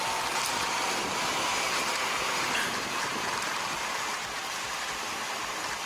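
Wind and road noise rushing over a mounted camera's microphone while riding a Honda CB400 Super Four motorcycle, easing off a little near the end.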